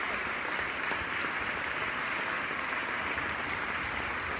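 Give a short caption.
Audience applauding, a dense and steady clapping throughout.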